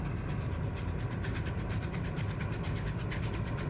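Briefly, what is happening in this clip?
Victorian Railways R class 4-6-4 steam locomotive working hard up a steep grade, its quick exhaust beats from the double Lempor exhaust heard from a vehicle pacing it, over a steady low road rumble.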